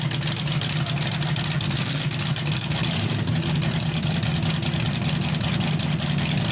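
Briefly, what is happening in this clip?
Hot rod car engines running loudly at idle, a steady, rough exhaust note with rapid firing pulses that carries on without a break.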